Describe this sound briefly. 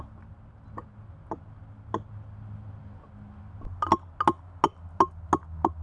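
Brass pestle pounding in a brass mortar: metallic clinks with a short ring.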